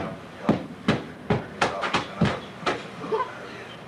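Repeated blows of a hand tool breaking up a floor, about two strikes a second, eight or so in all, stopping about three seconds in.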